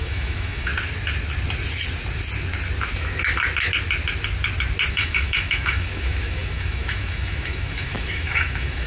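A stick scraping paint out of a small plastic cup: faint scattered scratches and clicks, with a quick run of a dozen or so light ticks in the middle.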